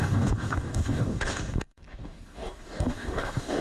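Wind rumbling on a handheld camera's microphone outdoors, cut off sharply about halfway through. A quieter outdoor background follows, with a single sharp knock near the end.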